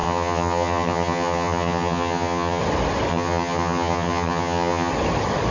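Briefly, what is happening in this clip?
Steady rushing of a small cascade in a rocky mountain stream.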